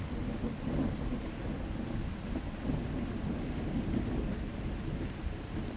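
Thunder rumbling low and steady, with rain falling.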